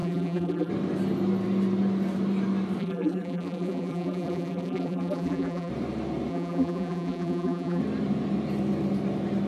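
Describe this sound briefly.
Diesel engine of a 2007 Orion VII transit bus, heard from inside the cabin.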